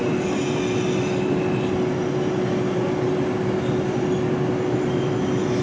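R142 subway car running at speed through a tunnel, heard from inside the car: a steady rumble of wheels on rail under a constant hum. Light wheel squeals come in about half a second in and again near the end.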